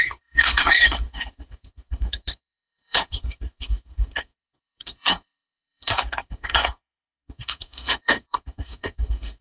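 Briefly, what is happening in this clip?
Steel adjustable wrench being handled against a bench vise: scattered metal clinks and sharp clicks.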